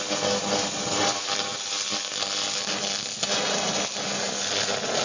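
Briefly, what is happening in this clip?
xTool MetalFab laser cleaner burning glue off a car wing panel.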